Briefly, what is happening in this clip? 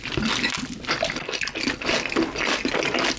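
Close-miked eating sounds of two people biting and chewing Korean fried chicken (sauced yangnyeom and seasoned Bburinkle chicken) dipped in sauce.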